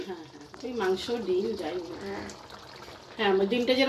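A person's voice talking, with a short quieter pause a little before the end.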